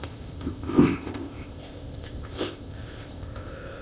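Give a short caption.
Noodle-eating sounds: chopsticks clicking against a ceramic bowl and chewing.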